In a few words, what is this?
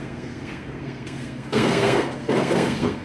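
kitchen utensils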